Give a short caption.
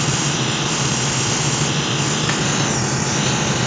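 Steady hiss of rushing air from the fume extractor fan and the hot air preheating the graphics card's circuit board.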